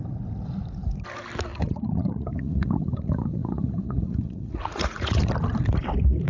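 Phone microphone underwater in a swimming pool: a muffled rumble of bubbles and churning water. About four and a half seconds in, it changes to loud splashing as the phone breaks the surface.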